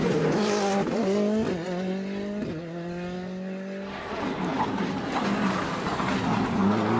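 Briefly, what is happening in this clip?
Rally cars at racing speed on a tarmac stage. A Ford Fiesta R5's turbocharged engine revs hard.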